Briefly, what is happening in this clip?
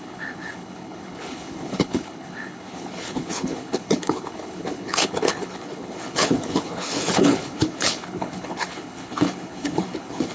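Cardboard carton being handled and opened by hand: scattered knocks, scrapes and rustles of cardboard and paper.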